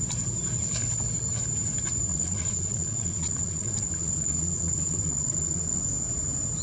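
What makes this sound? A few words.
insects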